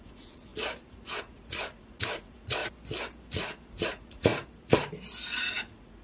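Chef's knife slicing rolled kohlrabi leaves into thin strips on a wooden cutting board: about ten cuts at roughly two a second, each a short knock of the blade on the wood. Near the end the blade scrapes flat along the board as it scoops up the shreds.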